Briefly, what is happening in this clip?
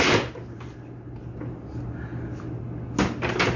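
Plastic bag rustling as it is handled, in two bursts.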